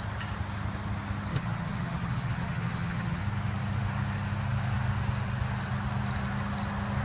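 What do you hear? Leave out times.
Steady high-pitched chorus of crickets and other late-summer insects.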